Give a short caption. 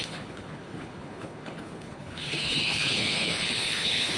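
Cordless electric hair trimmer switched on and off several times, its small motor and blade buzzing in short runs.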